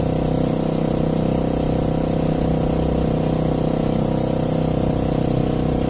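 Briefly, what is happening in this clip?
Small gasoline engine aboard an outrigger fishing boat running steadily at a constant speed, a continuous even hum with no change in pitch.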